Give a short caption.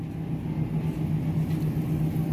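Steady low hum over a low rumble: the background drone of a supermarket aisle, from refrigeration and ventilation equipment.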